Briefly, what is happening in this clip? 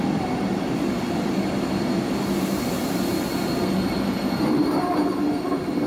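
Vande Bharat Express electric multiple-unit train rolling slowly past, its wheels and bogies making a steady rumble and hum on the rails.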